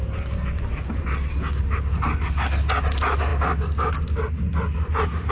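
A German Shepherd panting right at the microphone, with quick, even breaths at about three to four a second that grow louder from about halfway through.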